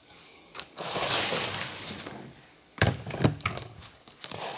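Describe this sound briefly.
Ceramic dinner plates handled and set down on a table.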